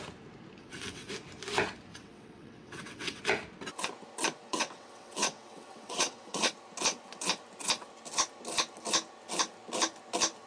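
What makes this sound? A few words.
knife chopping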